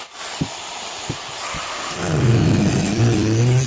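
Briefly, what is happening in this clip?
A few knocks of coconut shells set down on a wooden board.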